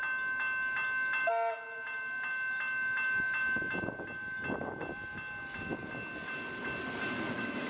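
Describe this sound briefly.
Tait 'Red Rattler' electric suburban train approaching and passing close by.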